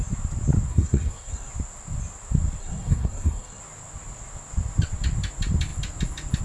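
Hands working yarn and a crochet hook close to the microphone: an uneven run of soft low bumps and rustles, over a thin steady high-pitched whine. About four and a half seconds in comes a quick series of about a dozen short chirps, roughly six a second, lasting about two seconds.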